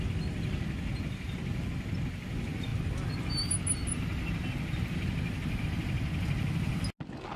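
Road traffic at a junction: a steady low rumble of motorbike and scooter engines running and passing. It breaks off abruptly about three-quarters of the way in.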